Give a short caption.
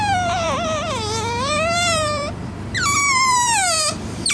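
Asian small-clawed otter calling insistently as a wake-up 'alarm': about five long, wavering whine-like calls, each falling in pitch.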